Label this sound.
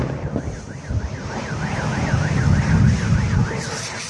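gas cylinder explosion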